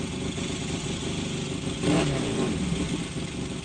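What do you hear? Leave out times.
Two Yamaha 650 parallel-twin motorcycles, a 1974 TX650A and a 1979 XS650 flat-tracker enlarged to 750cc, run at low revs as they ride slowly in and come to a stop.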